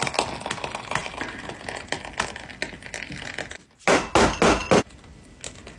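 A plastic piping bag squeezed to pipe thick whipped cream into a glass jar: soft crackling of the bag and squish of the cream. After a brief break about three and a half seconds in come four loud, short sounds in quick succession, about a quarter second apart.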